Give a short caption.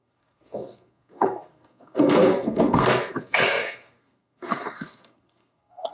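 A metal spoon stirs and clinks against a glass measuring cup.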